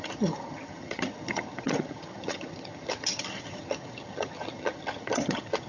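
Close-miked eating: chewing with a fork tapping and scraping on a plate, heard as a scatter of short sharp clicks, the loudest about one and a half seconds in.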